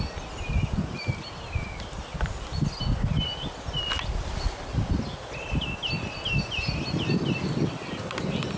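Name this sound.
birds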